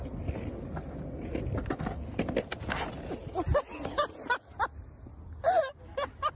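Skateboard wheels rolling on asphalt, a steady rumble, then a clatter of sharp knocks from the board about two seconds in, mixed with a person's voice crying out.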